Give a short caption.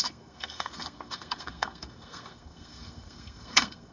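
Light, irregular clicks and taps of fingers hand-threading bolts into a car's plastic underbody service panel and handling the panel.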